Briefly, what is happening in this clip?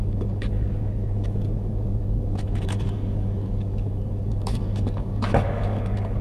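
Light clicks and taps from a plastic wall socket and its wires being handled during wiring, scattered through.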